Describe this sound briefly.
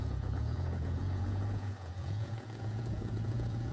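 Off-road Jeep engine running hard and revving under load.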